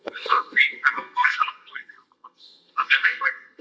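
Speech only: a voice talking in two short bursts with a pause between.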